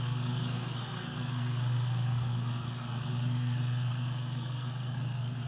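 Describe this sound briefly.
Scag Tiger Cat II zero-turn mower's engine running steadily while it mows, growing slowly fainter as the mower drives away.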